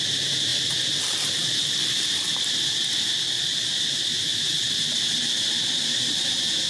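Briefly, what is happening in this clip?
Chorus of insects, a continuous high-pitched buzz that holds steady without a break.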